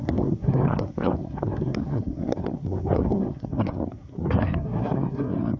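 Someone running with a handheld camera: irregular footfalls on paving, with wind buffeting and handling noise on the microphone.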